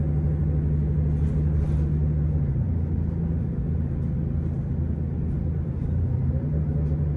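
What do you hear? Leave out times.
Cummins ISL9 diesel engine of a 2011 Orion VII transit bus running under way, its low drone shifting pitch in steps several times as the bus speeds up and eases off.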